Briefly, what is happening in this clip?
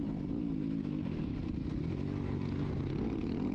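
Yamaha 250 motocross bike's engine heard up close from on the bike, revving up and falling away again and again as the throttle is opened and shut around the track.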